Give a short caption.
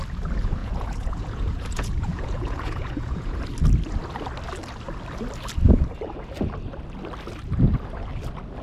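Kayak paddling on a river: the paddle dipping and dripping in a steady run of small splashes, over a low rumble of wind on the action-camera microphone.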